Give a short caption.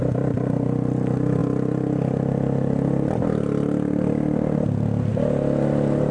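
Motorcycle engine running under way in traffic, its note rising and falling several times as the rider speeds up and eases off.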